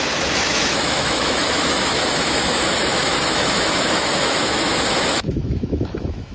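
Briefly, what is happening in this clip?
Waterfall rushing into a rocky plunge pool.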